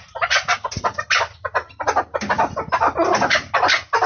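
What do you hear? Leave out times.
Chukar partridge calling.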